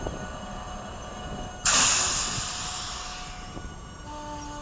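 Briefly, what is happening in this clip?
South Shore Line electric commuter train rolling past close by: a steady rumble of wheels and running gear with faint squealing tones.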